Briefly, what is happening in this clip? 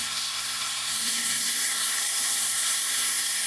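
Dremel rotary tool with a disc grinding into the plastic buffer beam of a model wagon. It makes a high whine that dips in pitch and recovers each time the disc bites under load, with spells of hissing cutting noise.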